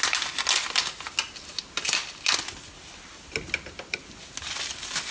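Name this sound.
frying spices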